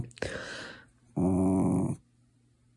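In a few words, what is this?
dog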